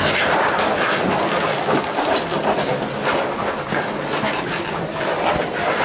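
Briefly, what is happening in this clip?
A litter of young Dalmatian puppies suckling at their mother: a busy, continuous run of many small, short noises.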